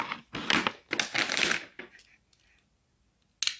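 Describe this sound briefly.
Brown kraft wrapping paper rustling, crinkling and tearing as a parcel is handled and cut open with a utility knife.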